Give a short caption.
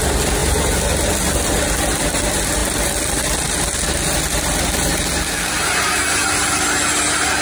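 Steady mechanical noise of a steel fabrication workshop: machinery running under a continuous hiss.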